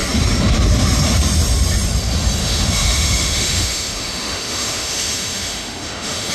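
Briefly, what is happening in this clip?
Freight train of hopper cars rolling past: steady wheel-on-rail noise over a low rumble that swells and fades, with thin high-pitched squeals coming and going.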